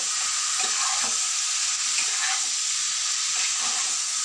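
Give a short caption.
Pangas fish pieces in masala frying and sizzling in a non-stick pan on a gas stove, stirred with a spatula, with scattered short scraping strokes over a steady sizzle.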